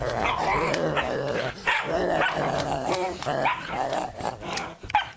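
Dog growling and barking in quick bursts at close range, with a few sharp yips. The sound dies down near the end.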